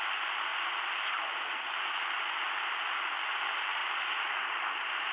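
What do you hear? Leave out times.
Shortwave static from a Sony ICF-SW10 analog receiver tuned between stations.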